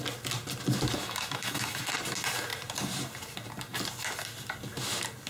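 Tissue foil (tissue paper laminated to kitchen foil) being folded and creased by hand, a run of irregular crinkles and small clicks, loudest a little before halfway through.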